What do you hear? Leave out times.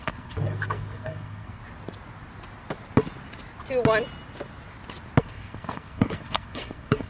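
Basketball bounced on an asphalt court.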